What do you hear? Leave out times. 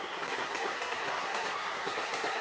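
Indian Railways express trains passing at speed, a steady rumble and clatter of wheels and coaches.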